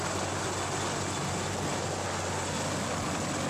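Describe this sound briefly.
Sikorsky CH-53 heavy-lift helicopter hovering low overhead: steady turbine and rotor noise with rotor-wash wind.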